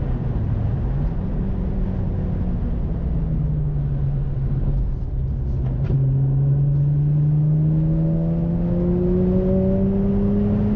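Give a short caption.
Mazda RX-8's twin-rotor Wankel rotary engine pulling hard under acceleration, its pitch climbing steadily through one long pull, dropping.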